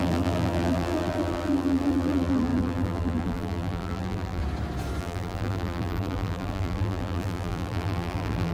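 Heavily loaded semi truck's diesel engine running over a steady low rumble. Its pitched note drops slightly and fades about one and a half to two and a half seconds in.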